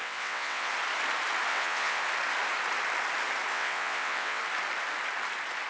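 Conference-hall audience applauding steadily, fading slightly near the end.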